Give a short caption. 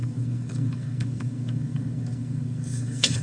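Wax crayon scratching back and forth on paper in short strokes.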